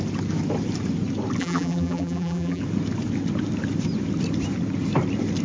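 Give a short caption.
Small fishing boat on the river: a steady low rushing noise of water and air around the hull, with a few light knocks.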